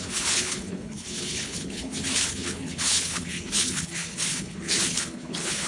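Footsteps crunching through dry fallen leaves, about two steps a second.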